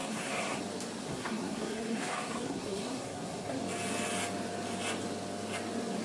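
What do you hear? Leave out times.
Corded electric pet clippers running with a faint steady hum.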